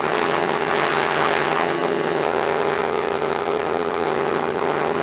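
FPV model aircraft's motor and propeller, picked up by its onboard camera microphone: a loud, steady whine at a nearly constant pitch over heavy rushing wind noise, dipping slightly in pitch near the end.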